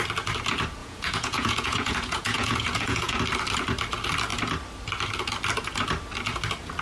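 Fast two-handed typing on a Durgod Taurus K320 mechanical keyboard with Cherry MX Brown switches: a rapid, continuous clatter of keystrokes, broken by two short pauses.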